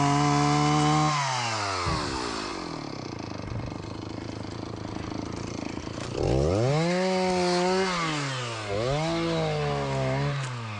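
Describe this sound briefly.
Two-stroke chainsaw cutting through a downed log, its engine pitch repeatedly rising and dipping as the chain bites into the wood.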